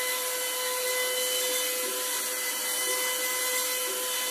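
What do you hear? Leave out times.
CNC router spindle running steadily with a high whine and a hiss as its bit cuts a pyramid relief pattern into a wooden board.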